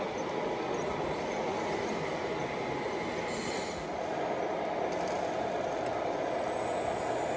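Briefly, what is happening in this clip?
Steady, dense background din of a large indoor hall with no clear single source.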